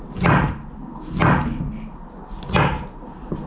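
Chef's knife slicing a banana on a wooden cutting board: three sharp knocks of the blade striking the board, about a second apart.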